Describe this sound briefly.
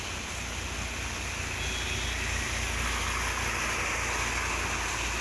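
Heavy rain pouring down steadily with vehicles passing on the wet road.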